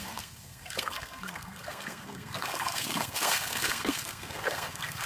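Shallow water sloshing and splashing as hands work in it at the water's edge, with one sharp splash about three seconds in and a smaller one just after.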